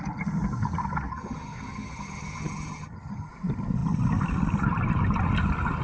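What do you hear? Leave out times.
Underwater sound of scuba divers breathing through their regulators: hissing inhalations and rumbling bubbles of exhaled air, muffled through the camera housing.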